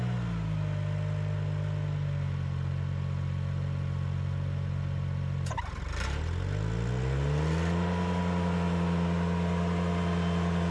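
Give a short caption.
Ventrac compact tractor's engine running under the KC220 stump grinder attachment.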